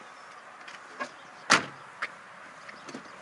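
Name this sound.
vehicle door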